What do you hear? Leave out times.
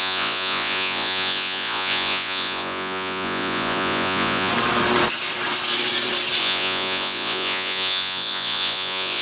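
Belt sander running with a steel bascinet skull pressed against the moving abrasive belt, a steady grinding hiss over the motor's hum.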